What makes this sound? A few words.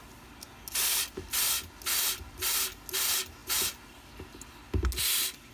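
spray bottle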